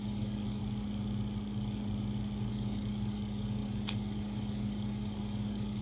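Steady low background hum with one short click about three and a half seconds in.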